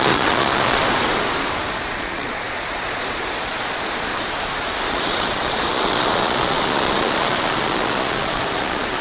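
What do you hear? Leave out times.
Ocean waves in a sea-sound recording.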